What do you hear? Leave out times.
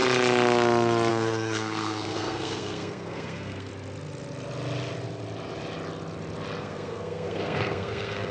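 Seven-cylinder 800cc radial engine (VM R7-800) of a giant-scale RC Stearman PT-17 biplane running in flight, its pitch shifting through the manoeuvres.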